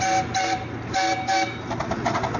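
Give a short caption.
Steam whistle of the Braddock Heights Cagney, a small backyard steam locomotive, sounding over the steady running noise of the engine and its cars.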